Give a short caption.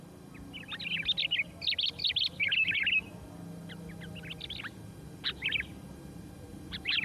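Sooty-headed bulbuls calling: short bursts of chirping chatter, repeated over and over with brief pauses between them.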